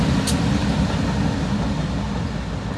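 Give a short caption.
BNSF freight train of covered hopper cars rolling past close by, a steady rumble and clatter of wheels on the rails.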